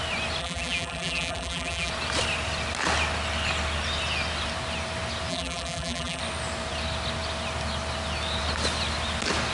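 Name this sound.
catcher's mitt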